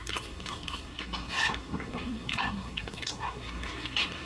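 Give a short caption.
Close-miked person chewing mouthfuls of a soft-bun hamburger.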